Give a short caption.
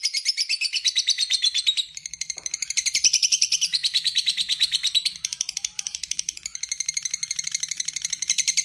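Fischer's lovebird calling.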